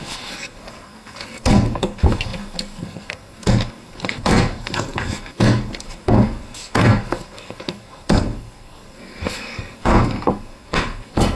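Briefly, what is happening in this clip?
Plastic LEGO bricks being pressed and knocked together with a fist against a tabletop.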